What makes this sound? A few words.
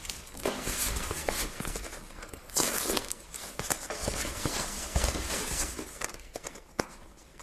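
paper packaging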